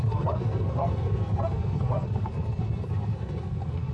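Hyenas calling with short, quick yips, several a second at first and thinning out after about two and a half seconds, over a steady low rumble.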